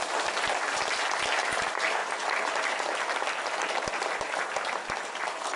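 Audience applauding: dense clapping from many hands.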